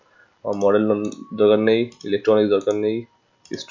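A person speaking in tutorial narration, with computer mouse clicks.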